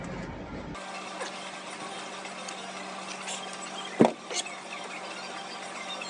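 A single sharp knock about halfway through, with a smaller one just after it, over a steady low hum: hand tools working at a stuck transmission pan to break it loose.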